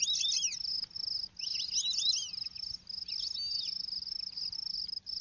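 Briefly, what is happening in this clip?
Night ambience of crickets trilling steadily at a high pitch.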